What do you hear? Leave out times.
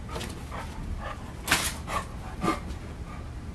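Olde English bulldog panting in short repeated breaths while playing.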